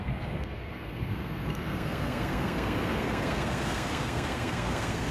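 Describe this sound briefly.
CRH high-speed electric train running past a station platform at speed.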